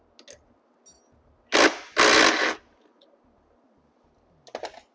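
Impact wrench with a 15 mm socket firing in two loud bursts, a brief one then one of about half a second, undoing the footpeg bolt; a few light metallic clicks from the tool and parts before and after.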